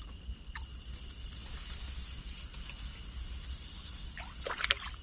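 Night insects chirping in a steady pulsing rhythm, about five pulses a second, over low sloshing water. A brief, sharp splash comes near the end as a hooked fish is handled at the water.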